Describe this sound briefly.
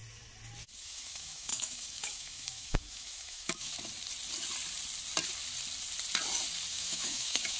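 Food sizzling as it fries in hot oil, with a utensil knocking and scraping against the pan as it is stirred.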